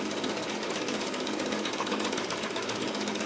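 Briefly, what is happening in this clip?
Electric scroll saw running and cutting a wooden horse shape.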